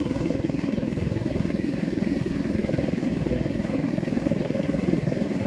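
Small motorboat's engine running steadily under way at close range: a loud, fast, even putter with a steady hum over it.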